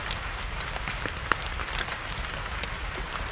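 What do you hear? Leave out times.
Steady rain falling, with scattered sharp pops and crackles of a wood campfire.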